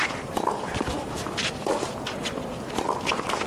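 Clay-court doubles tennis in play: sharp knocks of the ball being struck and bouncing, with players' shoes scuffing on the clay. The loudest hit comes about one and a half seconds in.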